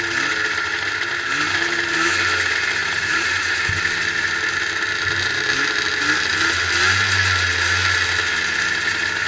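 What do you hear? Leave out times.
Several liquid-cooled 440 two-stroke race snowmobile engines idling.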